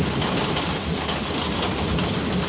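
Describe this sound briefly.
Thunderstorm: steady heavy rain hissing on the street and cars.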